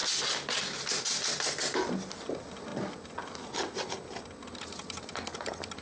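Hand sanding of a plywood clamp jaw: quick back-and-forth sandpaper strokes, about five a second, which stop about two seconds in. After that, a few scattered light clicks as the silicone-gun clamp is handled and closed on a small wood block.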